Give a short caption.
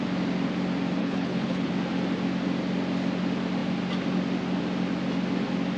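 A steady mechanical hum.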